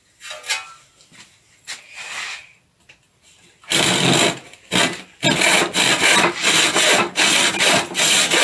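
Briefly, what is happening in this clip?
Scattered knocks and scrapes as a wooden board is set in place and a pencil line is marked.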